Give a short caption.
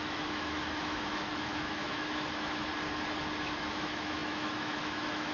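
Elite Arion Mag bicycle rollers spinning under a road bike's tyres as the rider pedals steadily: an even whirring with a constant hum.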